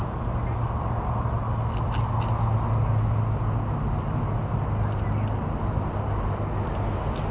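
Steady outdoor background noise, a low hum under an even hiss, with a few faint clicks.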